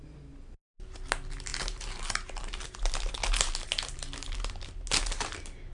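Plastic packaging of a Pokémon trading card box crinkling as it is handled, in dense crackles lasting about four seconds. A short dropout to silence comes about half a second in, just before the crinkling starts.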